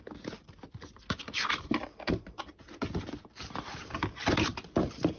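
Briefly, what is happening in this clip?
Cardboard headphone packaging being handled.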